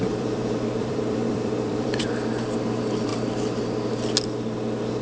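A steady low hum, with a few light ticks and one sharp click a little after four seconds in from hand-soldering on a circuit board.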